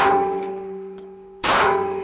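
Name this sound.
pistol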